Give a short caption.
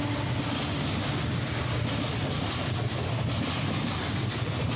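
Electric freight train passing at speed: the locomotive goes by first.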